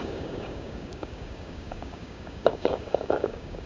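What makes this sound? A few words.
pliers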